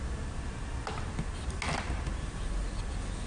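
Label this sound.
computer mouse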